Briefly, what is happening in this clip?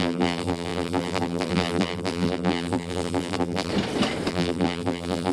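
InterCity passenger coaches rolling past close by, the wheels beating out a steady clickety-clack over the rail joints under a loud rumble.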